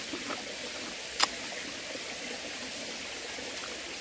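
Steady, faint hiss of a mountain valley stream, with one sharp click about a second in and a few faint ticks.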